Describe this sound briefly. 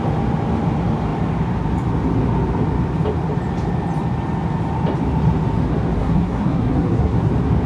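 Interior running noise of a Kawasaki Heavy Industries C151 metro train under way.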